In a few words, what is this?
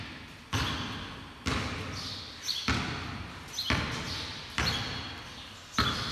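basketball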